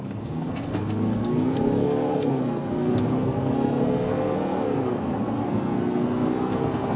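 Heard from inside the cabin, the Mercedes C250 CDI's four-cylinder twin-turbo diesel pulls hard under acceleration, its pitch rising steadily. The automatic gearbox upshifts twice, once about a third of the way in and again about two-thirds in, each shift dropping the pitch before it climbs again.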